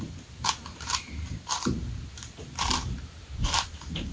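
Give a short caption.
A 5x5 dodecahedron twisty puzzle (a Gigaminx) being turned by hand: faint, irregular clicks and crunches of its plastic layers.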